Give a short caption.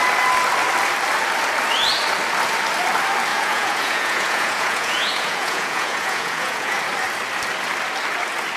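Large theatre audience applauding, with a couple of short rising whistles from the crowd.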